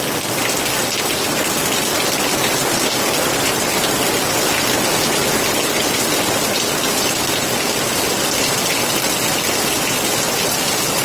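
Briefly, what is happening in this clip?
Steady rain falling on a plastic-sheet and tarp roof and on broad leaves.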